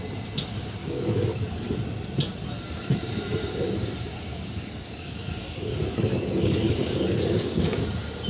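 Indian Railways express train coach running slowly into a station, heard through the open coach doorway: steady wheel-and-rail rumble with scattered sharp clicks and knocks, swelling louder a few seconds before the end.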